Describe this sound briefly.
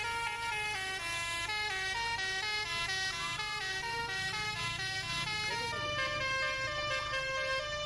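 Telolet horn on a Jetbus 3+ coach: a set of multi-tone air horns playing a tune of stepped notes, over the coach's engine and road rumble.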